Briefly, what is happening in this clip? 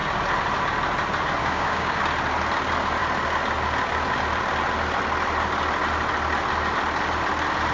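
A boat's inboard engine idling steadily, heard loud and close in the engine room.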